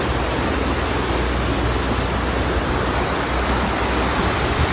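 River water flowing over a rocky bed: a steady, even rushing.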